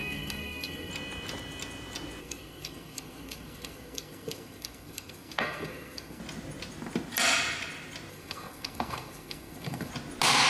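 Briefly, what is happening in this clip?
Hermle mantel clock ticking steadily.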